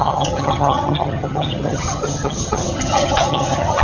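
Desi golden hens clucking, one drawn-out call in the first second, with two sharp taps near the end. A fast, pulsing high-pitched chirr starts about halfway through.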